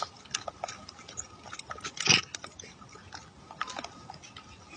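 Macaque monkeys picking through grain scattered on gravel: irregular light clicks and crackles, with one louder noisy burst about two seconds in.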